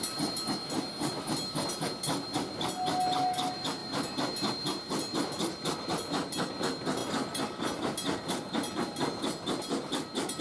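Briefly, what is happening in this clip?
Coal-fired narrow-gauge steam locomotive Rio Grande Southern 20 blowing its chime steam whistle in the grade-crossing pattern, long, long, short, long.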